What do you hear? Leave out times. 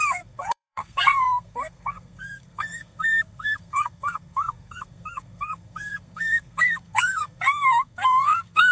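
Very young pinscher puppy crying loudly.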